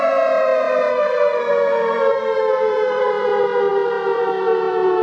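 Air raid siren wailing, a single loud steady tone falling slowly in pitch.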